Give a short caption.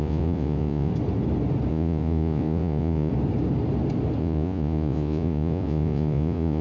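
Airliner cabin noise in flight: the steady rush of the engines and the airflow, heard inside the passenger cabin, deep and unchanging.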